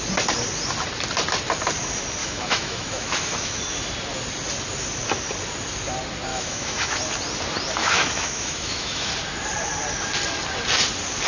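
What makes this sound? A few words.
insects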